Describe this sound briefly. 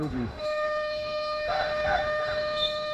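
Basketball thudding on a wooden gym floor as it is bounced, with players' voices echoing around a large sports hall.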